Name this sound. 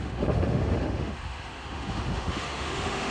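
truck engine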